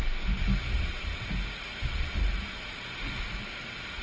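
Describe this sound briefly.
River water slapping and gurgling against a jet ski's hull in choppy current, with irregular low thumps of wind and water buffeting the microphone.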